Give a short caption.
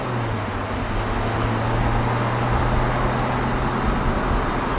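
Audi A8 sedan driving past with a low, steady engine drone and road noise.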